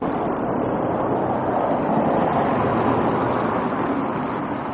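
Steady rushing outdoor background noise, with no distinct engine or voice in it. It cuts in abruptly just after the start, following a brief faint electrical hum.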